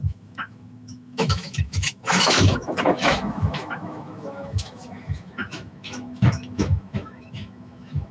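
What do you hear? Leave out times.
Objects clattering and rustling as they are handled off camera, as when someone rummages through art supplies. The sounds come in several bursts of clicks and knocks.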